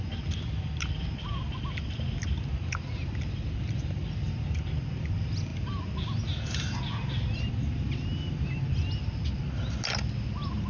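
Small birds chirping now and then over a low steady rumble, with one sharp click about nine and a half seconds in as a hand picks a snail shell from the metal wok.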